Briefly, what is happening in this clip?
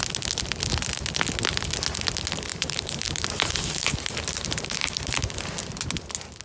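Wood fire crackling and popping loudly, with many sharp cracks, as a plucked duck is held in the flames to singe off the last of its feathers.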